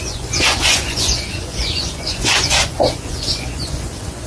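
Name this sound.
bird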